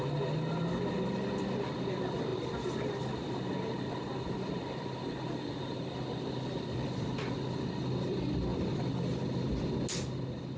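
Hong Kong Light Rail car running along the track, heard from inside the car: a steady hum and rumble of motors and wheels, with a low tone rising about half a second in. A single sharp click near the end.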